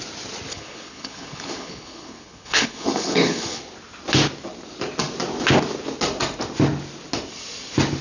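A series of sharp clicks and soft knocks from a chiropractor's hands gripping and mobilizing bare feet and ankles, beginning about two and a half seconds in and irregularly spaced about a second apart, over a low handling rustle.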